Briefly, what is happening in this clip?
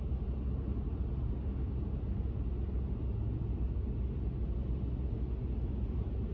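A car on the move, recorded by a dashcam: a steady, unbroken low rumble of engine and road noise.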